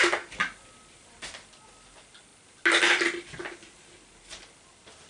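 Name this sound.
paint splat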